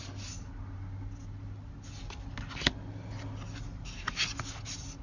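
Tarot cards being handled: faint slides and brushes of cardstock as cards are picked up and laid down, with one sharp click of a card edge just before three seconds in.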